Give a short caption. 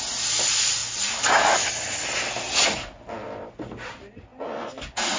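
Airbrush hissing as compressed air sprays paint onto a T-shirt, the hiss swelling and easing as the trigger is worked.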